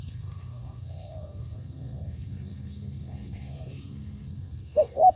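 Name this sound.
dove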